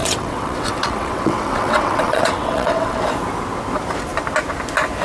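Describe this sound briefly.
Scattered light clicks and taps as cookware is handled: a foil-covered tray lifted off a wooden cutting board and a stainless steel tray brought in, over a faint steady background hiss.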